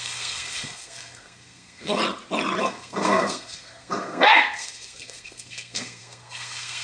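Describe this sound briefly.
Norwich terrier puppy barking and growling in short bursts, about ten in all, in several quick groups.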